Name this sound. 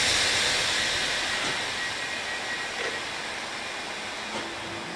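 locomotive air brake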